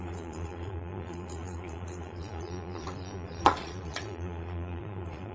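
Washed, damp poha (flattened rice) tipped from one plastic bowl into another and handled, making faint scattered rustles and light ticks, with two sharp plastic knocks about three and a half seconds in, over a steady low hum.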